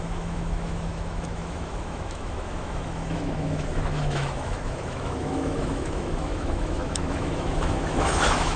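Wind on the microphone and waves washing against jetty rocks, under the low steady hum of a boat motor out on the water. A brief louder rush about eight seconds in.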